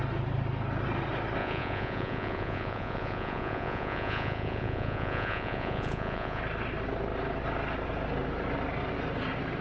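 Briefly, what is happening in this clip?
Helicopter landing, its rotor and turbine engine running loud with a deep steady throb.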